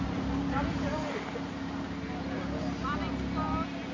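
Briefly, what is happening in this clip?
Portable fire pump engine running steadily, with people shouting and cheering over it.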